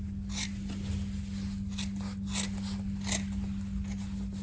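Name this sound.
scissors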